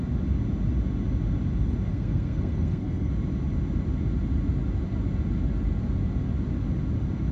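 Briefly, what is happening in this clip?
Cabin noise inside a Boeing 737-900 with its CFM56 turbofans running: a steady low rush of engine and airflow noise.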